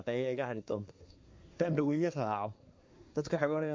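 A man speaking in three phrases with short pauses between them.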